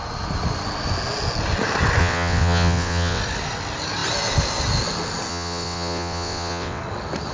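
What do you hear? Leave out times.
HPI E-Firestorm 10T RC truck's brushless motor and gears whining high at speed.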